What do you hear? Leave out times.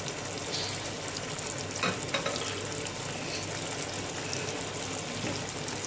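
Prawn curry sizzling and simmering in a frying pan over medium heat, stirred with a spatula, with a few light knocks of the spatula against the pan.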